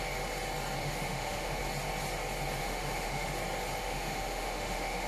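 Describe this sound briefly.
Electric sander running steadily on the bilge, a constant motor whine with a low hum beneath it.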